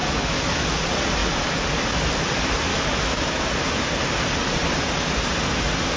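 Steady, loud rushing of water on an artificial sheet-wave surf ride, where a thin fast sheet of water is pumped up a padded slope.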